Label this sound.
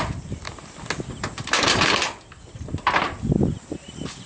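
rustling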